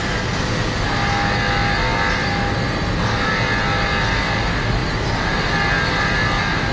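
Steady drone of workshop machinery running, a low rumble with a few steady whining tones over it.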